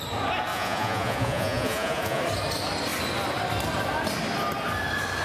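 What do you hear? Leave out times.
Basketballs bouncing on a hardwood gym floor during a game, with players' voices ringing in the large gymnasium.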